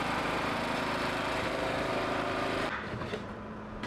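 Portable petrol generator's small engine running steadily and loudly. It cuts off abruptly about two and a half seconds in, leaving a quieter low, steady hum.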